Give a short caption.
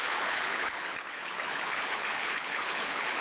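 Concert audience applauding.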